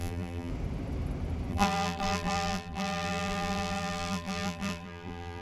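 Pierce fire engine's air horn sounding over a low engine and traffic rumble: a few short blasts, then a long blast of about a second and a half, then two more short blasts and a softer held tone near the end.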